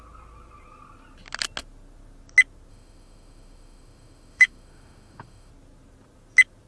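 Three short, sharp clicks evenly spaced two seconds apart, over a faint steady hum in a stopped car's cabin; a pair of quieter knocks comes just before the first click.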